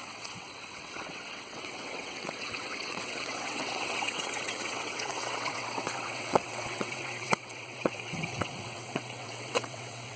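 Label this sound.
running water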